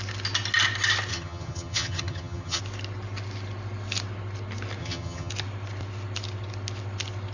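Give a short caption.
Soft modelling clay being peeled and torn from a thin clear plastic mould and handled.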